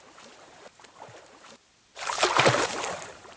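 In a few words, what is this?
water splashing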